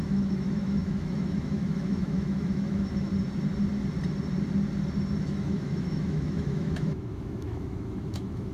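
Steady low rumble of a Boeing 777-200ER heard from inside the passenger cabin, with a faint high whine over it. About seven seconds in, it drops suddenly to a quieter, duller rumble.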